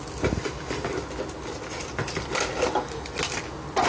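Hands handling the contents of a collectible card tin: light scattered rustles and taps of plastic-wrapped cards, with a louder rustle near the end.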